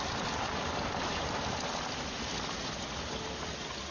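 Rushing engine-and-wind noise of an ultralight aircraft rolling past over grass and moving away, slowly fading.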